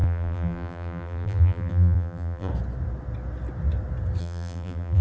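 Wooden spoon stirring a thick soy cream sauce in a glass bowl, with soft irregular clicks and taps of the spoon against the glass and a louder knock near the end.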